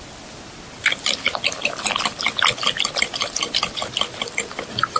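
Wire whisk mixing corn flour into a wet egg-and-milk batter in a glass bowl: a fast, irregular run of clicks and taps from the wires against the glass, with soft wet sounds between, starting about a second in.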